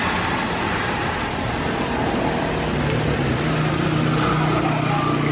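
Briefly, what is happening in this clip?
Road traffic on a rain-wet city avenue: city buses and cars passing, with engines running and tyre noise over a steady haze of sound.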